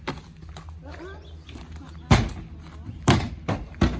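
A thoroughbred horse's hooves striking a horse trailer's rubber-matted loading ramp as it walks up into the trailer: a light knock early, then two loud thuds about a second apart in the second half and a softer one just after.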